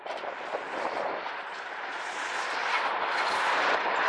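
Tatra KT4D trams, two coupled, approaching and passing close by on street track: the rolling noise of steel wheels on the rails grows steadily louder. A sharp knock comes just after the start.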